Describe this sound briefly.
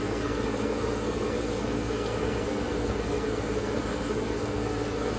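Draft inducer motor of a Carrier 90-plus high-efficiency gas furnace running with a steady hum.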